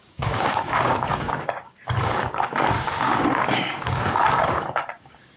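Wet hands churning and rubbing loose fresh-cut corn kernels in a plastic bowl, a grainy rustling rattle in two bouts, a short one and then a longer one of about three seconds, as the corn silk is picked out of the kernels.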